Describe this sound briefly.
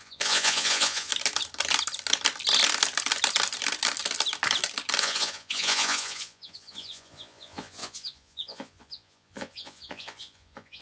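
Dyed baby chicks in a plastic tub cheeping in short high chirps, among many short taps and scratches.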